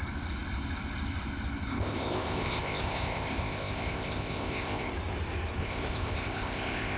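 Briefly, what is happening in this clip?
A long iron-ore train coasting past on a downgrade with its diesel locomotives idling, throttle at zero.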